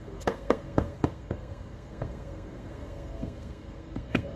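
A series of light taps and knocks of a plastic toy pony figure and toy house pieces against a wooden tabletop: about five quick taps in the first second and a half, then a couple more, one near the end.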